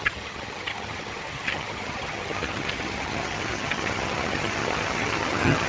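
Steady rushing of a stream's running water, growing gradually louder, with a few light ticks over it.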